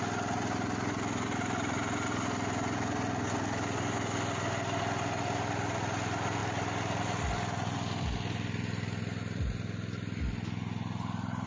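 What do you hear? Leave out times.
Niva MB-2 walk-behind tractor's engine running under load with its rotary mower cutting tall smooth brome grass.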